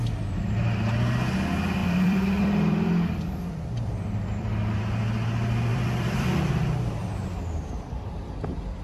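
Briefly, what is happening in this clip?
LLY Duramax 6.6-litre V8 turbodiesel pickup engine heard from inside the cab, pulling under load. Its note rises and falls several times as it accelerates and eases off.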